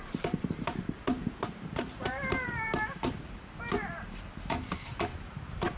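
A run of sharp knocks or clicks, about two or three a second and unevenly spaced. A short, high, wavering voiced sound comes near the middle.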